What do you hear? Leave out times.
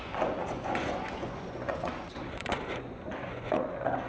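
Basset hound puppy licking and gnawing a raw beef marrow bone, nudging it across a tile floor: irregular wet licks and scrapes, with several sharper knocks of the bone against the tiles.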